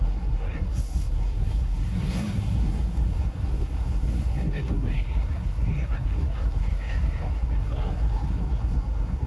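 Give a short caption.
Steady low rumble of a car's engine and tyres heard from inside the cabin while driving on a paved road. Low voices of people talking come and go at a few points.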